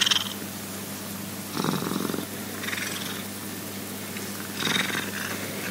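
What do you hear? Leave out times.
Oriental cat purring, faint.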